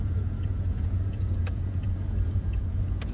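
Steady low rumble of a car's engine and road noise heard inside the cabin as it creeps in slow traffic, with a faint regular ticking about two a second and a few sharp clicks near the middle and end.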